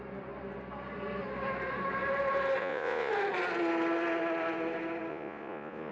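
Racing motorcycle engine revving up, then dropping in pitch as the throttle closes and settling to a steady idle, with crowd noise underneath.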